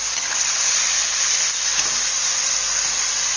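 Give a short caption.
Sliced tomatoes and garlic sizzling in hot oil in an aluminium wok.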